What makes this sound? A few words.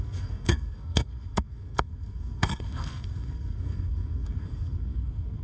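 digging clinks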